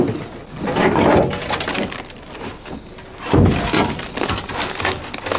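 Clattering and knocking of old car parts and debris being shifted about in the back of a Land Rover, with a heavy knock about three and a half seconds in followed by rattling.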